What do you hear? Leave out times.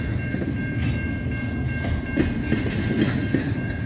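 Freight train cars rolling past, wheels clicking over rail joints over a steady rumble. A steady high-pitched ringing tone runs underneath.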